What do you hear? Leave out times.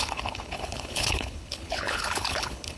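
Hands sloshing and splashing in shallow muddy water, in irregular strokes, some louder than others.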